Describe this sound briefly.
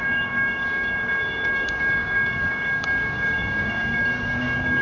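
A light rail train rumbling along the track with wheel and rail noise.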